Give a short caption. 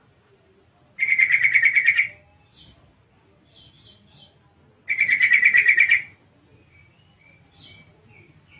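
Female yellow-vented bulbul (trucukan) calling.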